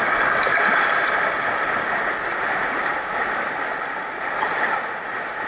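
Steady rush of shallow river rapids around a swamped kayak that is being turned upside down to drain, with a few light knocks in the first second.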